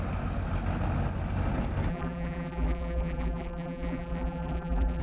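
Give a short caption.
Diesel farm tractor engine running steadily under load as it hauls a heavily loaded trolley through deep mud.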